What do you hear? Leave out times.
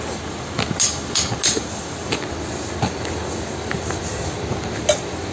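Small cups and bowls clinking and knocking as they are handled on a concrete step.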